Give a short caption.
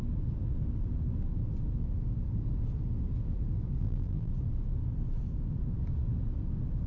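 Steady low rumble of an Airbus A380 heard inside the upper-deck cabin: engine and airflow noise.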